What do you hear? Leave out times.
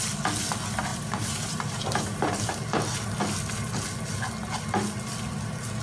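Crushed ginger and garlic sizzling as they hit hot oil in a nonstick frying pan.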